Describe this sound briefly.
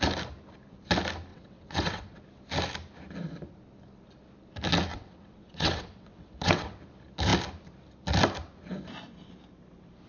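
Kitchen knife chopping garlic scapes on a wooden cutting board.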